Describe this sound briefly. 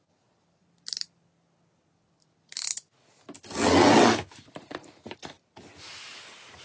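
Cardboard shipping box being opened by hand: packing tape slit and ripped off, cardboard flaps scraped and pulled open, and plastic air-pillow packing rustling and crinkling as hands dig into it. A string of separate scrapes, rips and rustles.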